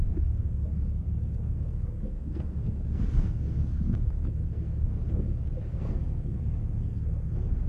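Fishing boat at sea: a steady low rumble, likely the boat's engine running, with wind buffeting the microphone and a few faint ticks.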